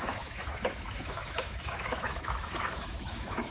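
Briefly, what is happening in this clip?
Water running down a sluice box and splashing through a wire-mesh strainer of creek stones held in the flow, with scattered small clicks. The stones are being rinsed clean so that fine material, gold dust included, washes off them into the sluice mat.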